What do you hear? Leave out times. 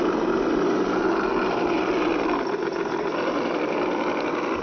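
Electric motor and geared drivetrain of a 1/10-scale RC Land Rover Defender 90 crawler whining as it crawls over an obstacle, the pitch rising and falling with the throttle, over a steady hum.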